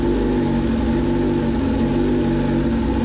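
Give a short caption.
Suzuki GSX-S1000's inline-four engine running.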